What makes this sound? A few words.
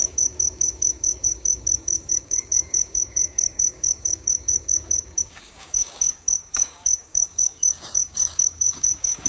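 cricket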